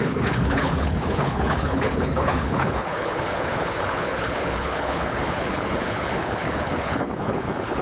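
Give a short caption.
Passenger train running along the track with a steady rolling rumble of wheels on rails.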